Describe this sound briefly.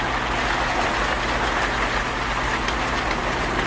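Steady rain falling.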